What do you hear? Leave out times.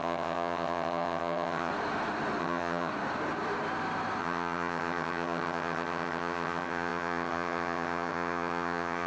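Engine of a Hyster heavy forklift running steadily.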